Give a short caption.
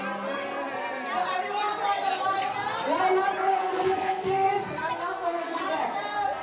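Crowd of children chattering and shouting over one another, many voices at once, echoing in a large hall.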